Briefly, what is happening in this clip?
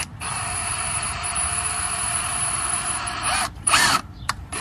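Cordless drill driving screws into a car bumper.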